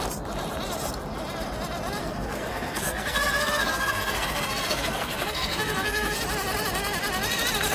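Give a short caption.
The electric motor and gears of a 1/18-scale RC crawler whine, the pitch wavering up and down.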